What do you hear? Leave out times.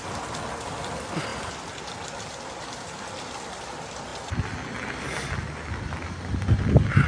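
Steady hiss of rain falling on a flooded street.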